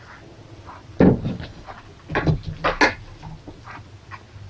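Tableware handled on a kitchen table: a single knock about a second in as a plate is set down, then a few lighter clatters as a plastic cutting board and knife are picked up.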